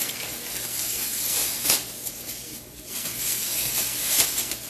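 Handling noise from items being rummaged for and picked up: soft rustling with a couple of short knocks, one about two seconds in and one near the end.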